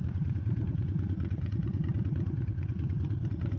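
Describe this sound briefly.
Harley-Davidson V-twin engine with Vance & Hines short pipes running under way.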